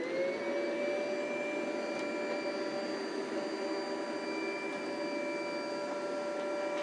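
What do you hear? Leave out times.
CleanMate QQ-2 robot vacuum starting up.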